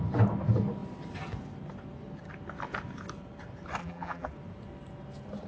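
Clear plastic first-aid box being opened and its contents handled: a few short plastic clicks and rattles, after a brief shuffle of movement at the start.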